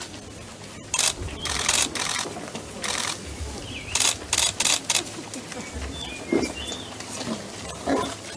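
Camera shutters firing in short quick runs, several clicks close together around the middle.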